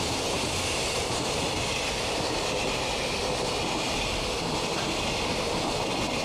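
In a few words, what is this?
freight train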